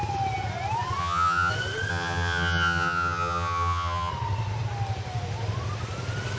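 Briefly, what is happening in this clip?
A siren wailing.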